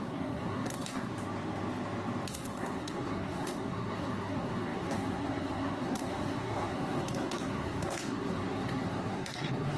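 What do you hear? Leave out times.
Scattered sharp clicks and cracks of cooked crab shell being picked apart by hand and with scissors, over a steady background hum.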